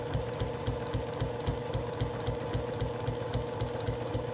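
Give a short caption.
Domestic sewing machine running at a steady speed, stitching binding through the layers of a quilted table runner: an even, rapid tick of the needle over a steady motor hum.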